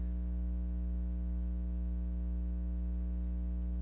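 Steady low electrical hum, like mains hum picked up by the recording, with a row of fainter, higher steady tones above it and no change throughout.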